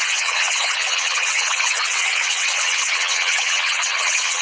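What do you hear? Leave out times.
Steady sound of flowing water, an even hiss with no pauses or changes.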